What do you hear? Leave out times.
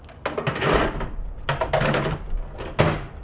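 Plastic toy blasters knocking and scraping as they are pushed into a microwave oven.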